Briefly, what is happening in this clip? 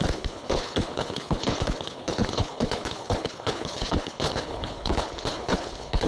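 Fireworks display.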